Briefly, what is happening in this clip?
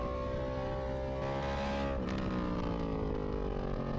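Yamaha MT-10's crossplane inline-four engine at full speed on track, heard from on board: its pitch climbs under hard acceleration, drops sharply at each gearchange and falls away as the bike slows for corners, over wind rush.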